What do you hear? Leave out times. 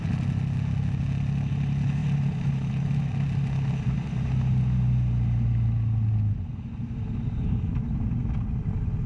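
Suzuki V-Strom 650's V-twin engine under way.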